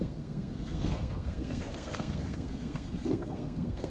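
Small waves lapping and slapping against a kayak hull, with wind on the microphone and one short, louder slap about three seconds in.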